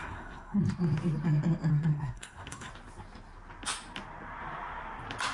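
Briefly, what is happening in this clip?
Wet mouth sounds of someone eating fufu and okra soup by hand: lip smacks, sucking and chewing clicks, dozens of them at an uneven pace.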